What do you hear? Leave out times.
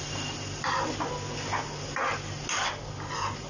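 Metal spoon scraping and clinking against a nonstick frying pan while potato cubes are stirred. The strokes come irregularly.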